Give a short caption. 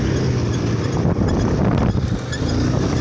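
Engine of a 400 cc automatic ATV running steadily under load while riding at speed, with wind buffeting the microphone.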